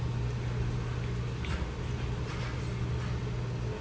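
A steady low hum, with a few faint clicks now and then.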